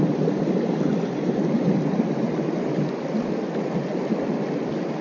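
Steady rush of a small creek's running water.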